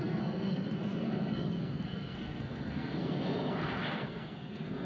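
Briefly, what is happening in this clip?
Aero L-39 Albatros jet trainers' turbofan engines flying past.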